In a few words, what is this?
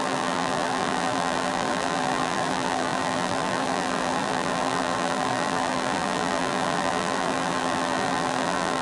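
machine hum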